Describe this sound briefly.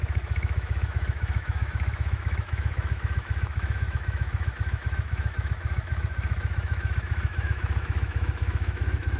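2013 Triumph Thruxton 900's air-cooled parallel-twin engine idling steadily while it warms up from a cold start.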